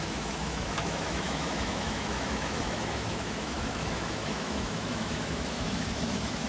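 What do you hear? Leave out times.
Steady hiss of rain falling on shallow water.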